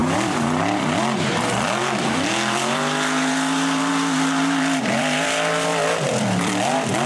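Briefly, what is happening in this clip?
Mega truck engine revving hard, its pitch swinging up and down again and again as the throttle is worked.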